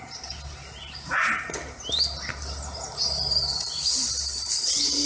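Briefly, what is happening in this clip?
Birds chirping in short rising calls.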